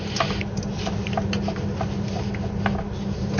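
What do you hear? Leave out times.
Small clicks and scraping as the crocodile clips of a battery charger's leads are handled and clamped onto the terminals of a truck battery, over a steady low hum.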